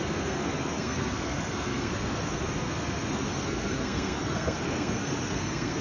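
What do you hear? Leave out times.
A fast-flowing mountain river rushing, a loud, steady, unbroken wash of water noise.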